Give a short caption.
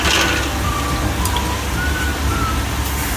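Steady low rumble of a gas burner flame under a pot of boiling water.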